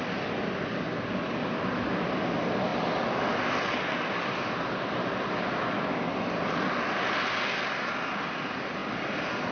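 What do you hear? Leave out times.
F-35B Lightning II hovering on its F135 jet engine and shaft-driven lift fan: a steady, loud jet roar with a high whine in it, swelling and easing several times as the aircraft turns in the hover.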